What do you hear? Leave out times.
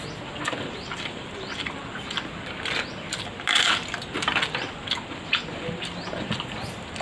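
Close eating sounds of rice and curry eaten by hand: wet chewing, mouth clicks and fingers mixing food on a steel plate.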